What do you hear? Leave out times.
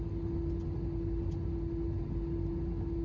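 Cabin noise of an easyJet Airbus jet taxiing on idling engines.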